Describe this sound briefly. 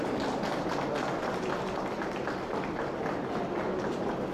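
An audience applauding: a steady wash of clapping.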